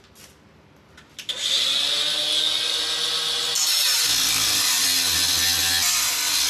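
Angle grinder spinning up about a second in, then its disc cutting through the sheet-metal wall panel of a truck's habitat box. It gets louder about three and a half seconds in as the disc bites, the motor's pitch drops under the load, and it stops abruptly near the end.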